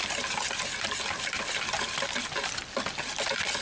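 Wire whisk beating a thin batter in a glass bowl: a fast, uneven run of clicks as the wires strike the glass, over a wet swishing of the batter.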